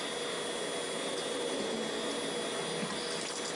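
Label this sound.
laptop keyboard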